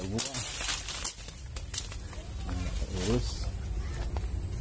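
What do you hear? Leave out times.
Short wordless bursts of a man's voice, with scattered clicks and rustling between them, over a steady high hiss.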